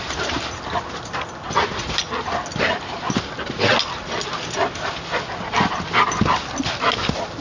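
A Doberman's paws scrabbling and digging in loose sand, quick irregular scuffs and sprays of sand. The sound cuts off abruptly near the end.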